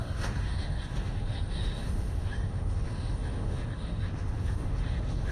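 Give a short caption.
Outdoor ambience.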